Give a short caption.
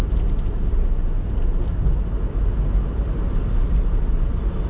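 A car driving on a paved road: steady low road and engine rumble.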